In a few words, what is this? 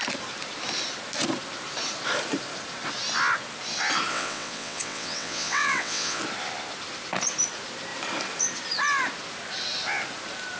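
crow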